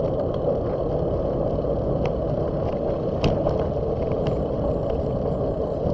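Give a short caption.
Riding noise from a bicycle: a steady rush of tyre and wind noise with scattered small rattling clicks from bumps in the pavement, and road traffic in the background.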